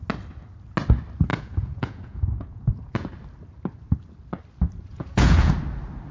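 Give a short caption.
Aerial firework shells bursting in an irregular string of sharp bangs.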